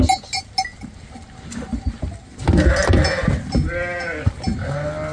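Goats bleating in their pen: two drawn-out bleats in the second half. Just before them, about three seconds in, come a few loud knocks and rustling.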